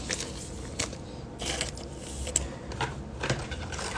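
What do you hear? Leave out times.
Trading cards and a clear plastic top loader being handled: soft rustles and light clicks of card stock and plastic.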